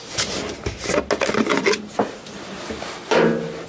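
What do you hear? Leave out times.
Clothes rustling and dropping into the drum of a top-load washing machine, with scattered irregular clicks and knocks.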